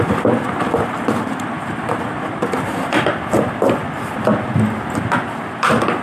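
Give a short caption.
A dog chewing and pawing an empty plastic bottle: irregular crinkling crackles and clicks of the plastic.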